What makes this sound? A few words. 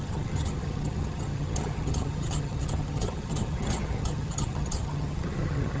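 chopsticks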